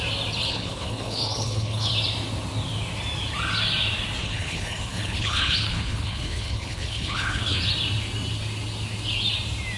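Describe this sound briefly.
Woodland birds calling: many short chirps and downward-sliding whistles, over a low steady hum.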